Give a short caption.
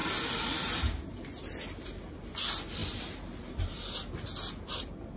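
House slippers scuffing and tapping on a wooden floor as someone walks, with scattered soft knocks and clicks.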